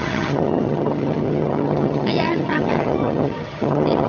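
Wind buffeting the camera microphone: a loud, steady rumbling rush, with a brief voice heard over it about halfway through.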